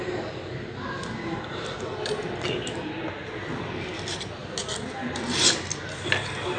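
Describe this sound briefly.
Snap-off utility knife scraping and scoring through a thin clear plastic sheet drawn along a ruler.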